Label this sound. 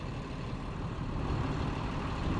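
truck engine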